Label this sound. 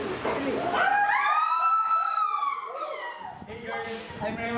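person crying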